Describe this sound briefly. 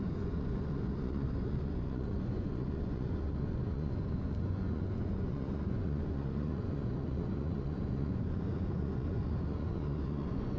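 Steady road and engine noise of a car being driven, a constant low rumble with no breaks.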